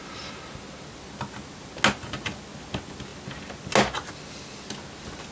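Plastic clips of a Dell Inspiron 15 3501 laptop's base panel snapping free as a plastic pry tool works along the back edge: a few light ticks and two sharp clicks about two seconds apart.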